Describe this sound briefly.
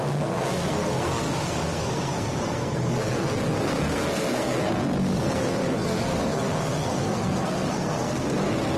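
Small engines of several winged sprint-style racing karts running hard around a dirt track, a loud, steady engine racket with no let-up.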